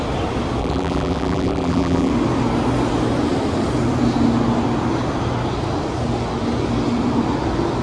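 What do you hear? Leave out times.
Taiwan High Speed Rail 700T train pulling out of the platform and gathering speed.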